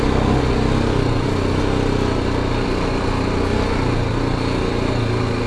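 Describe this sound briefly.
Motorcycle engine running steadily while the bike is ridden, a constant low engine note with no revving.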